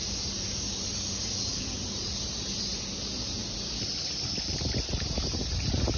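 Cicadas buzzing in a steady high drone that comes in about one and a half seconds in and grows stronger about four and a half seconds in, over a low outdoor rumble with a few soft low knocks near the end.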